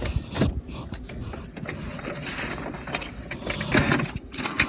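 Inkjet all-in-one printer printing a page: irregular clicks, clunks and whirs from the print carriage and paper feed.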